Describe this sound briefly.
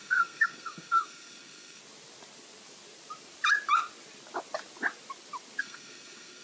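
Puppy giving short high-pitched yips.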